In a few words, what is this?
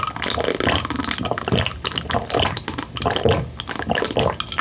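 drinking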